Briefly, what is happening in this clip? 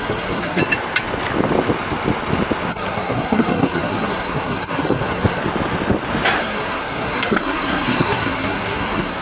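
Wind buffeting the camera's microphone: a steady rush broken by irregular low rumbling gusts, with a few faint clicks.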